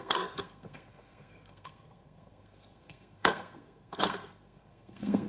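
A few short knocks and clicks of a plastic bowl lid and mixing bowl being handled on a kitchen countertop: a couple just after the start, then two sharper ones about three and three and a half seconds in, and a softer one near the end.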